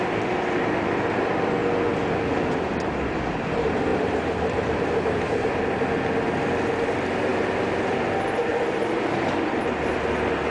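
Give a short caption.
Steady engine and road noise of a car driving along a winding road, heard from inside, with the engine note wavering slightly.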